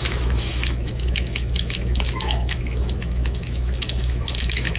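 Soft wet clicks and smacks of a 3.5-week-old Cavapoo puppy mouthing and sucking on a person's fingers, with a faint brief squeak about two and a half seconds in.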